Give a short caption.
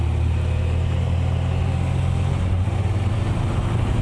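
Kawasaki sport bike engine running at a steady cruise, heard from a camera mounted on the moving motorcycle, with wind rushing over the microphone.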